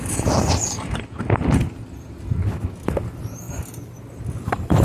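Knocks and rattles on a moving bicycle over low road noise: a few sharp clicks, with the loudest knock near the end.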